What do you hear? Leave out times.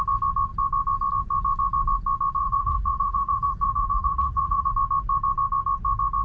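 Tesla Model 3 Autopilot 'take over immediately' alarm.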